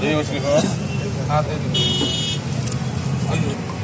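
Busy street: people talking over a steady traffic rumble, with a high-pitched vehicle horn tooting briefly about halfway through.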